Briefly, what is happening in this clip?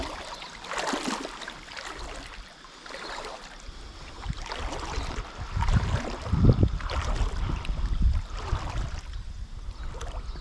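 Light water splashing and swishing as a swim jig is reeled across the surface of a river, with intermittent low rumbles on the microphone.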